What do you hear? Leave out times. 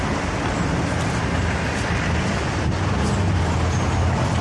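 Steady rumble of distant road traffic.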